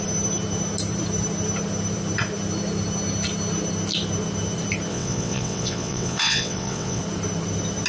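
Spoon and fork clicking against a plate while eating: a few light taps spread out, the loudest about two-thirds of the way through and another near the end, over faint room hum.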